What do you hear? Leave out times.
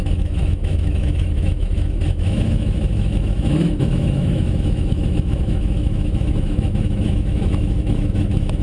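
Car engine running at low speed, heard from inside the cabin as a steady low hum.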